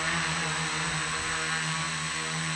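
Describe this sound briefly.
Tricopter's three motors and propellers whirring steadily at close range, heard from a keychain camera mounted on the aircraft.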